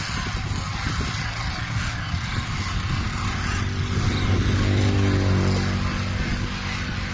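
A motor vehicle's engine passes, its low hum swelling about four seconds in and fading after six. Behind it runs a continuous chatter of a large flock of demoiselle cranes calling.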